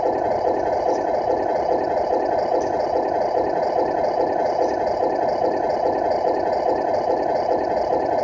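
Simulated diesel truck engine idling from the Tamiya MFC-01 multi-function unit's small speaker: a steady, evenly pulsing idle that grows louder near the end.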